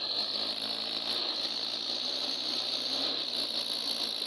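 Mahindra tractor's diesel engine running loud and steady at full throttle, straining to haul a loaded sand trolley out of deep sand, hard enough to lift the tractor's front wheels.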